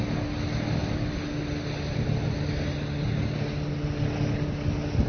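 Boat engine running with a steady low hum, over wind and water noise.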